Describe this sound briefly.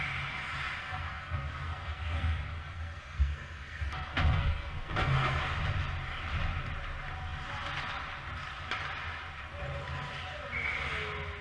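Ice hockey play: skate blades scraping the ice, with sticks and puck clacking and a few sharp knocks against the boards.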